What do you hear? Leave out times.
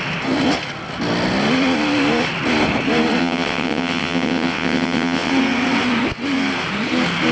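Two-stroke KTM enduro dirt bike ridden hard along a rocky trail. The engine revs up and down constantly as the throttle opens and closes, over a steady rushing noise.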